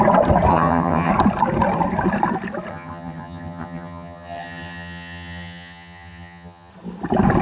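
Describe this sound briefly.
Scuba diver breathing through a regulator underwater.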